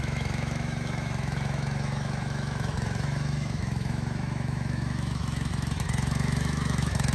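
Trâu Vàng mini tiller's 7 hp four-stroke OHV petrol engine running steadily under load as the tines churn through soil.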